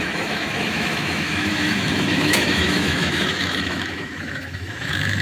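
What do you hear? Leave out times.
Tri-ang R.153 saddle tank model locomotive running with its electric motor whirring and wheels clattering over the track as it hauls small goods wagons.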